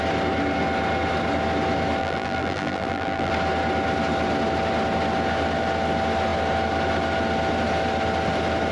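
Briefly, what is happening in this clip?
Cab noise of a Pakistan Railways GMU-15 diesel-electric locomotive heading downhill: the engine runs steadily under a constant whine, with no change through the stretch.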